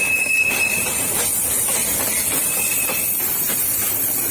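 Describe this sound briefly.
Freight train's boxcars rolling past at close range, a steady rumble of wheels on rail.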